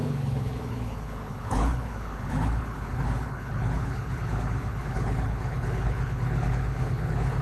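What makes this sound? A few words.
tractor engine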